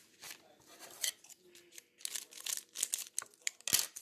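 Close handling noise from plastic things being moved about: irregular rustling, crinkling and clicking, with a sharp knock about four seconds in.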